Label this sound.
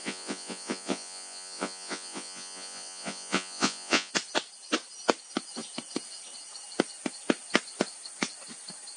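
wooden stick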